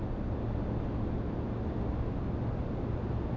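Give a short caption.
Car driving, with steady road and engine noise.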